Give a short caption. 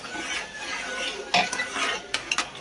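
Metal spoon stirring thick mango puree in an aluminium saucepan, scraping and knocking against the pot at irregular moments.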